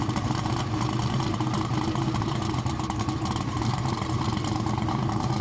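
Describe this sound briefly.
Twin-turbocharged Buick Grand National engine running at low revs, a steady idle and slow running.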